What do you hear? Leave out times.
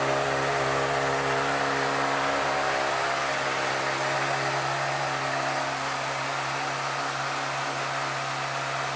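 2014 Honda CBR600RR's liquid-cooled inline-four engine fires up suddenly and settles straight into a steady idle.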